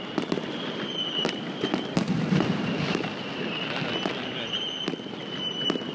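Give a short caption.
Aerial fireworks bursting in sharp bangs at irregular intervals, about a dozen, over a steady background rumble and crackle, with a faint high whine that wavers in pitch.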